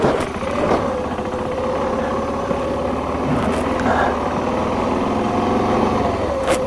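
Motorcycle engine running steadily at low speed under road and wind noise, with a few brief knocks.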